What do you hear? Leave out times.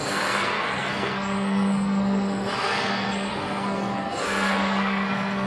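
Paper egg tray production line machinery running.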